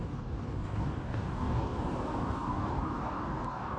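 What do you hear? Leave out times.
A car passing by.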